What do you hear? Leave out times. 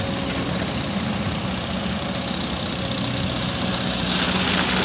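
Kobelco hydraulic excavator's diesel engine running steadily while it digs and swings.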